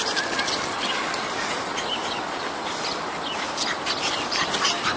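Two puppies playing: faint scattered clicks and small high squeaks over a steady outdoor hiss.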